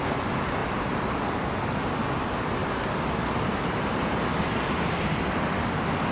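Boeing 757-200's jet engines running as it lines up on the runway, heard at a distance as a steady, even rumbling hiss that grows slightly louder.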